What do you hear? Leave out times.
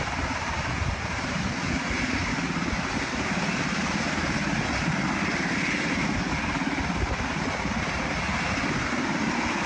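Military helicopter flying close by: a steady, rapid chop of the rotor blades over the turbine engine's noise.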